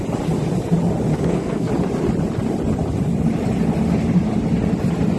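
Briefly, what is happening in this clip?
Passenger train running at speed, heard from aboard: a steady low rumble of the train on the track with a low drone, and wind on the microphone.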